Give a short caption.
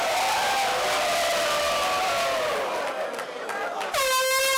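A roomful of football players shouting and cheering together.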